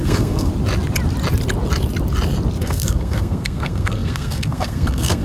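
Close-up chewing and wet mouth clicks of people eating raw beef tripe, raw liver and fresh leaves, over a steady low rumble of wind on the microphone.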